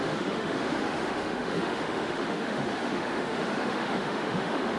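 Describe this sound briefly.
Fast, rocky river rapids rushing steadily, with a low rumble underneath.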